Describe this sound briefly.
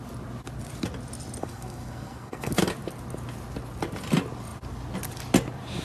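Plush toys being handled and lifted out of a white wire storage basket: scattered light clicks and rattles of the wire, a few knocks and soft rustling, over a faint steady low hum.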